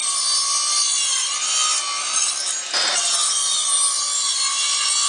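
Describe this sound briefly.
Evolution cordless sliding mitre saw running and cutting through a square wooden post, with no vacuum connected to its dust port.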